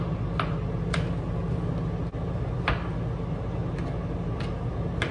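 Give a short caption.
Kitchen knife chopping Mexican calabacitas (zucchini) into small cubes on a plastic cutting board: sharp, irregular taps, some single and some in quick runs, over a steady low hum.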